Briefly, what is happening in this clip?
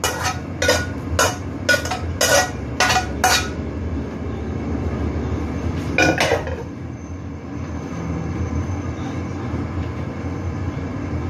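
A metal spatula clanking and scraping against a wok and a large stainless steel bowl as fried vegetables are scraped out.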